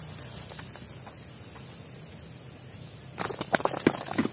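A steady high insect drone, with a brief flurry of rustling and knocks in the grass about three and a half seconds in as a freshly landed snakehead is handled on the bank.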